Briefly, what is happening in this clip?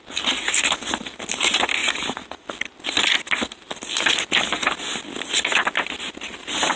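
Pages of a paper CD booklet being turned and handled, giving irregular paper rustling and crinkling with short scrapes.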